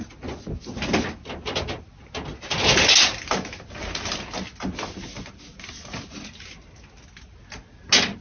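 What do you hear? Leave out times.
Handling noises from measuring with a steel tape measure: the tape blade scrapes and knocks as it is moved.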